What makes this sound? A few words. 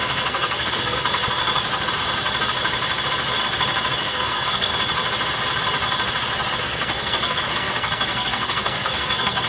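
lathe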